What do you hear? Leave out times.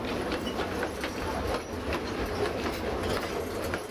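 Narrow-gauge steam-hauled train rolling along the track: a steady rumble of wheels on rail with continual clatter and clicks.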